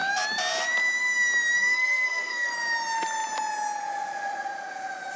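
Fire truck siren wailing: one long tone that rises at the start, holds, then slowly falls and begins to rise again near the end.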